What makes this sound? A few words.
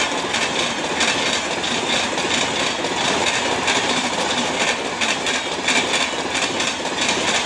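train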